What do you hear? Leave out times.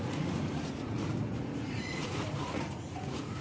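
Bubble wrap and clear plastic film being pulled apart and unwrapped by hand, giving an irregular rustling and crinkling.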